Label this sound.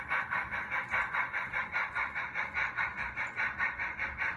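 model train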